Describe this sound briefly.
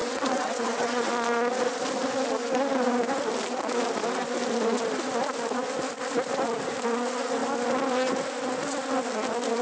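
Honeybees buzzing around an open hive: a loud, steady, many-voiced hum.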